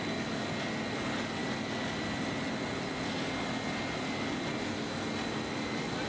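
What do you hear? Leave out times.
Electric motor-driven blower fans of a rice husk-fired steam boiler running, a loud steady rush of air and machinery with a low hum and a thin high whine.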